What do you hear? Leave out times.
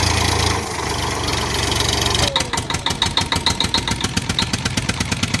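Tractor engine running and idling with a knocking beat. It switches abruptly several times between a deep, steady drone and a quicker, evenly spaced rattle.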